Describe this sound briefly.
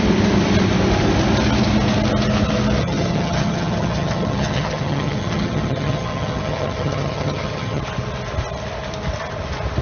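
New Holland TC5070 combine harvester running and cutting sunflowers: a dense, steady mix of engine hum and machinery noise.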